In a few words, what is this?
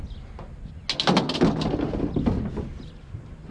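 handling noise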